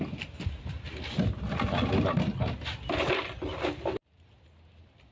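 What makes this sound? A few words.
cooking pots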